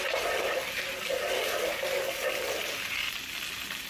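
A steak sizzling in an electric pan, with a wooden spatula scraping and turning it in the first couple of seconds before the frying hiss continues alone.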